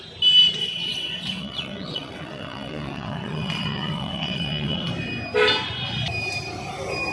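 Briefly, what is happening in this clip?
Road traffic with a low rumble and vehicle horns sounding several times.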